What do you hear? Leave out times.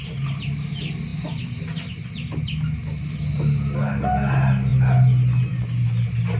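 Chickens.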